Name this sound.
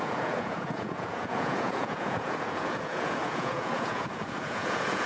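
traffic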